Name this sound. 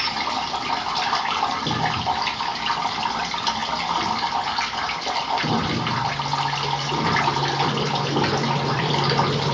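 washing machine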